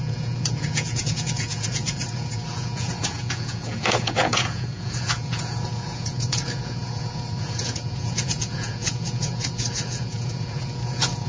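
Light metallic clicks and taps from hands fitting parts onto a lathe's change-gear train, with a louder clink about four seconds in. A steady low hum runs underneath.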